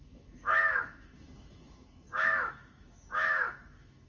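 A crow cawing three times, short harsh caws, the second and third about a second apart.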